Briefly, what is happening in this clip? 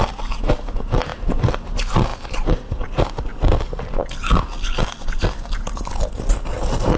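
A person biting and chewing crushed ice.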